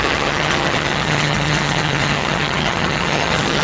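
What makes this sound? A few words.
traffic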